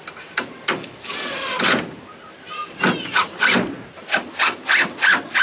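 Cordless drill driving screws into a wooden post: a run of about half a second with the motor whining and rising in pitch, then a string of short trigger pulses, about three a second, as the screws are seated.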